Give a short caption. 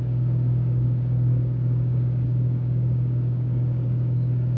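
Diesel railcar engine running steadily as a loud, even drone.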